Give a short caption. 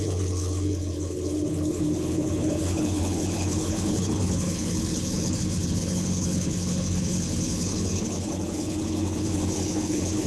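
Yamaha VXR WaveRunner's four-stroke engine, fitted with a modified exhaust, running out of the water at a steady idle.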